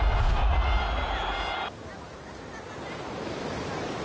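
A short broadcast intro sting with heavy bass and a few held high tones, cutting off abruptly about two seconds in. It gives way to the steady wash of surf and wind on a beach.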